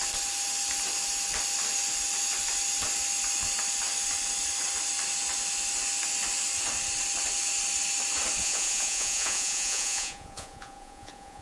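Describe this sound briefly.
A steady test tone a little under 1 kHz from a small speaker sealed under a plastic bag.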